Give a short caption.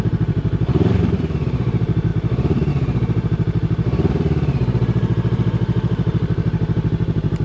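Honda NX500's parallel-twin engine starting and idling through an aftermarket Arrow Race Pro slip-on exhaust, with three brief rises in engine speed.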